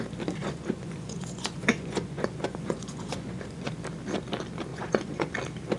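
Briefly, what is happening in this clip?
Close-miked chewing of soft potato wedges dipped in ketchup, with many short, irregular wet mouth clicks.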